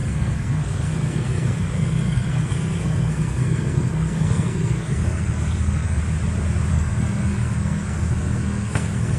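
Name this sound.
engine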